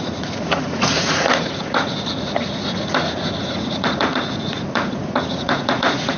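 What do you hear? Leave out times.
Chalk writing on a blackboard: a string of sharp taps as the chalk strikes the board.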